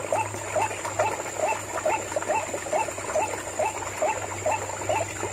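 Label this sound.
waterhen call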